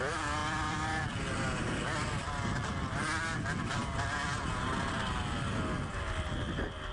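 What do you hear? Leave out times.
2015 KTM 125 SX two-stroke dirt bike engine being ridden hard around a motocross track, its pitch climbing and dropping repeatedly as the rider opens the throttle and shifts. Heavy wind rumble on the bike-mounted microphone runs underneath.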